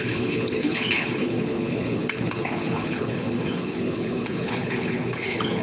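A steady low rumble of background machinery or traffic, with a few sharp clinks of steel ladles and spoons against a large steel cooking pot and plates.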